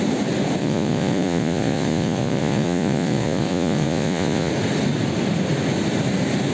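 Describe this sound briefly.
Electric commuter train passing close by at speed.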